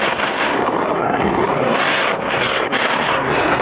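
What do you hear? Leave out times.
Steady, loud rush of airflow over the onboard camera of an FPV Raptor model plane in flight.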